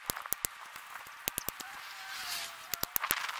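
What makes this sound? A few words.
wire mesh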